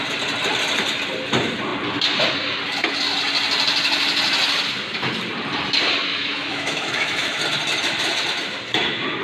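Fully automatic chain link fencing machine running, weaving wire mesh: a steady mechanical clatter with repeated knocks, and a higher hiss that rises and falls about every three to four seconds.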